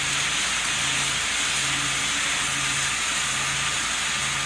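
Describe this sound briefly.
Steady hiss of heavy rain falling on paving.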